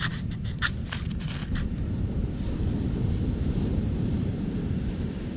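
Dry grass kindling crackling under the hands as a campfire is set and lit, with a few sharp crackles in the first two seconds. A steady low rumble sits under everything and is the loudest sound.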